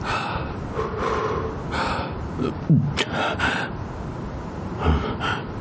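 A man breathing heavily in short, sharp gasps, about one breath a second, with a brief falling vocal sound about two and a half seconds in.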